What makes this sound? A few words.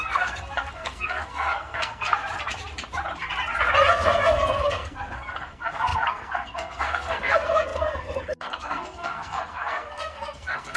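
turkey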